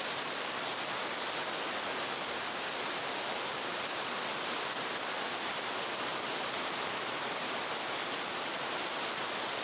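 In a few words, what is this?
rain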